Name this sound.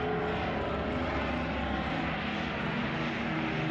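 propeller aircraft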